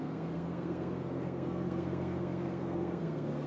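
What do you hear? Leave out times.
Car driving along a road, heard from inside the moving car: a steady drone of engine and tyre noise.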